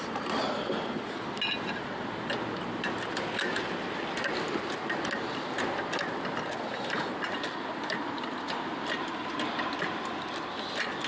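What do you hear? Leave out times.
Trolley jack being pumped to lift a car.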